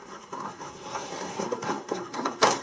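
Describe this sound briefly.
Small screwdriver turning screws in the metal frame of an LED floodlight: faint scraping and ticking.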